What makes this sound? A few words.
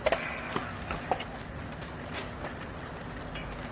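strapping tool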